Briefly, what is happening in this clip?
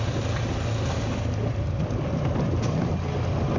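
Off-road vehicle's engine running steadily under way on a trail, with wind buffeting the microphone.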